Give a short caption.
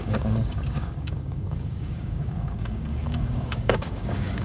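Rear seat of a BAIC BJ40 L being raised and latched: a string of irregular clicks and knocks from the seat mechanism and plastic trim, over a steady low hum in the car's cabin.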